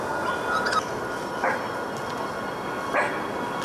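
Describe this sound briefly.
A 4000-series electric railcar pulling slowly into a station at a distance, a steady low rumble of noise.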